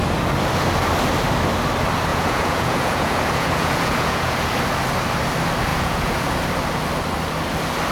On the coast, Sound of the waves
Zoom H2n MS +XY
1 November 2014, 13:46